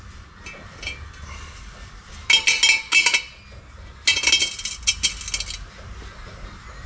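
Metal clinking as a brass fitting and washer knock against the thin wall of a metal pot while the fitting is pushed through a hole and fastened from inside. There is a tight cluster of sharp, ringing clinks about two and a half seconds in, then a longer rattle of clinks a little after four seconds.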